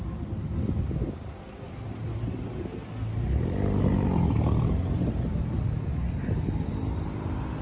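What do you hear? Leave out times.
Road traffic.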